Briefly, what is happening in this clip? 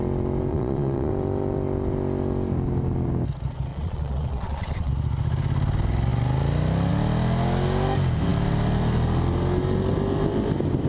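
Ducati 1098's L-twin engine running at a steady, slowly shifting pitch while the bike leans through corners.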